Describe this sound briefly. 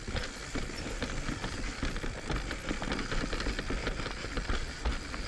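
Commencal full-suspension mountain bike rolling fast downhill over dirt, roots and rock: steady tyre noise and rattling from the bike, with sharp knocks now and then as it hits roots and stones.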